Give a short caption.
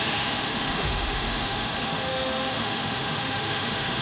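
Hurco VMX24 CNC vertical machining center running under power.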